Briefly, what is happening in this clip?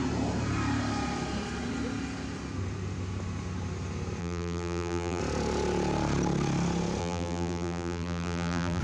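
Motor traffic passing: a steady rumble that swells and fades several times as vehicles go by.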